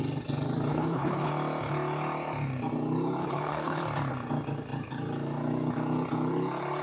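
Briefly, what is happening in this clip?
Yamaha TT-R90's small air-cooled four-stroke single-cylinder engine running unevenly.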